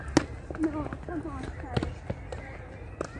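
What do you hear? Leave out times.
Tennis ball being hit back and forth on a hard court.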